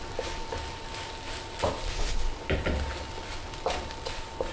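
Fried rice sizzling in a hot wok as a wooden spatula stirs and scrapes it, with irregular knocks of the spatula against the pan. A faint steady high tone runs underneath.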